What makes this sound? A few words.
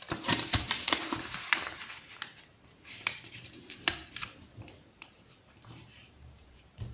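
paper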